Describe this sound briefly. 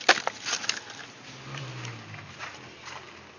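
Dry split firewood sticks knocking and clattering together in quick irregular clatters as they are gathered up and dropped into a plastic crate.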